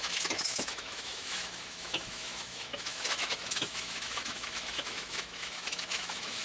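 Paper towel held in metal tongs rubbed over a ceramic-coated griddle surface: soft wiping with scattered light clicks and taps.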